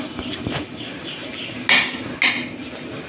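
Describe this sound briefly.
Metal kadai and spatula clanking and scraping as the finished curry is served out into a steel bowl: scattered sharp clanks.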